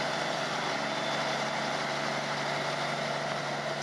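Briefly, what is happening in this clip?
1982 Mack R-model roll-off truck's diesel engine running as the truck moves off slowly.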